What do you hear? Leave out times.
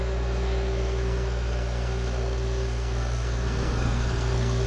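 New Holland LS160 skid steer's diesel engine idling steadily.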